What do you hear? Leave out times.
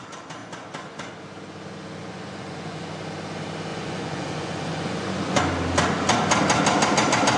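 Excavator-mounted Indeco hydraulic breaker hammering compact rock at a tunnel face: rapid, regular blows over the excavator's steady diesel engine.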